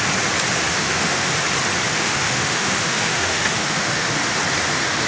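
Steady rush of fast-flowing floodwater, an even hiss with no breaks.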